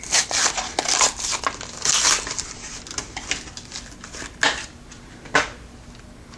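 Eyeshadow packaging being handled and opened: irregular crinkling and rustling, then two sharp clicks about a second apart.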